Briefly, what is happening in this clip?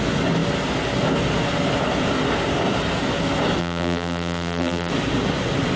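Keikyu electric train running along the line, heard from inside its rear cab: a steady rumble of wheels on rail with occasional faint knocks.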